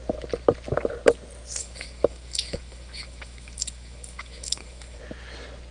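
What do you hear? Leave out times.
A man chewing a bite of food with hot sauce on it, close to a headset microphone.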